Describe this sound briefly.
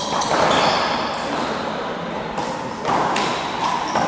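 Small rubber handball slapped by hand and hitting the wall during a rally, with thuds echoing around a large indoor court.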